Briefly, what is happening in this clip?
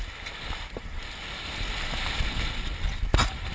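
Downhill mountain bike ride heard from a helmet camera: a steady, rough rumble of wind buffeting the microphone and tyres rolling over a dirt and gravel trail, with a few sharp knocks and rattles from the bike as it hits bumps.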